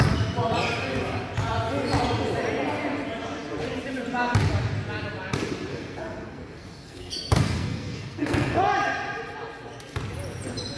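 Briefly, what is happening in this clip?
A basketball bouncing and thudding at irregular intervals on a wooden sports-hall floor during a game, with players' voices calling across the court in a large indoor hall.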